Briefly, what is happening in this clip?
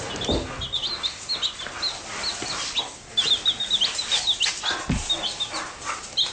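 Baby chicks peeping: quick runs of short, high cheeps that go on throughout, with occasional soft rustling.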